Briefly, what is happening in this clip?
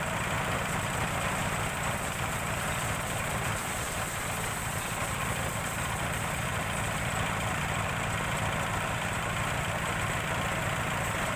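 Twelve-blade organic-waste chopper running steadily under its small stationary engine, shredding organic waste into fine compost material.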